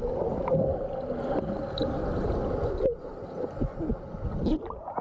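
Muffled underwater rushing and gurgling of churned wave-pool water and air bubbles, heard through a camera held below the surface. The rush thins out and drops about three seconds in.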